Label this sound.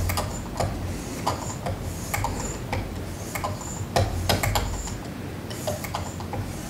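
knife sharpener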